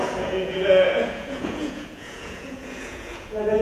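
A man speaking in short phrases: a spoken line in the first second or so, a quieter stretch, then another phrase near the end.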